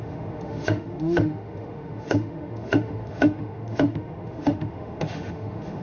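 Chef's knife chopping carrots into chunks on a thick wooden chopping block: about ten sharp knocks of the blade through the carrot into the wood, unevenly spaced at one to two a second.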